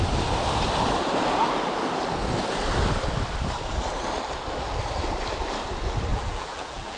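Small waves washing in and breaking over a pebble shore, with wind buffeting the microphone in gusts.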